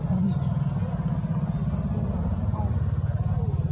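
A low, steady engine rumble, like a motor vehicle running nearby, rising slightly toward the end, with faint voices over it.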